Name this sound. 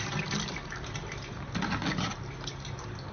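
water tap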